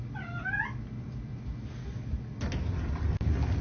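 A cat meowing once, a short call that rises and falls, about half a second in. Near the end there is a soft knock, then faint rustling.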